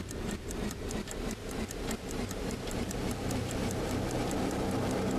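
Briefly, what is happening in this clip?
A cinematic sound-design build-up.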